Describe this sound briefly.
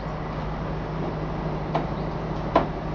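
A steady low engine drone.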